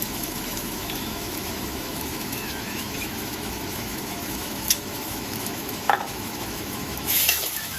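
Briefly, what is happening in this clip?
Squid and shrimp sizzling in a hot wok.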